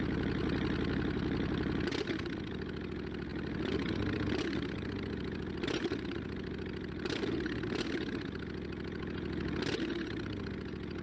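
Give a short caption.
Motorcycle engine idling steadily.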